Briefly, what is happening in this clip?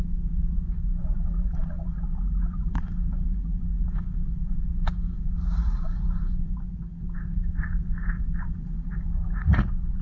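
Underwater sound picked up through a camera housing: a steady low rumble with scattered faint clicks and several sharp knocks.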